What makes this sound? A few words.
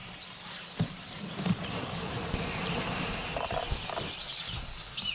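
wild turkey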